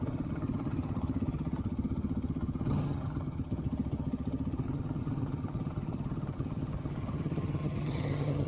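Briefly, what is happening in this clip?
Dirt bike engine running while riding along a trail, revving up and down.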